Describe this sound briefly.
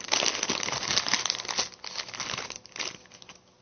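Funko Mystery Minis blind box being opened and its foil bag crinkled and torn open.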